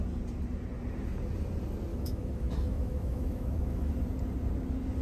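A large vehicle's engine running at a steady speed: a deep low rumble with a steady hum on top.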